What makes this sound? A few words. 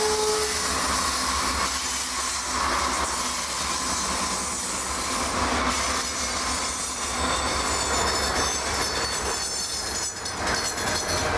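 freight train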